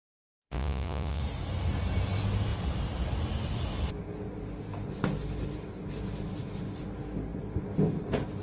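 Interior noise of a moving metro train: a steady low rumble of the carriage running, which gives way about three and a half seconds in to a quieter steady hum with a few sharp clicks.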